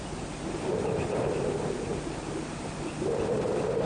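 A low, rumbling sound like distant thunder that swells about a second in and again near the end.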